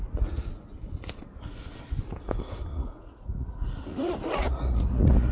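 Quilted fabric of a dog back-seat cover being handled and rustled, with a few light clicks of straps or buckles over a low rumble of handling noise. A short low voiced murmur comes near the end.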